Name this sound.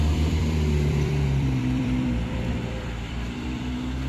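passing vehicles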